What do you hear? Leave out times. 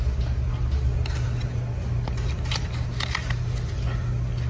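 Small plastic clicks and taps from an Amazon Fire TV remote's plastic shell being handled and fitted back together, a few sharp clicks scattered through, over a steady low hum.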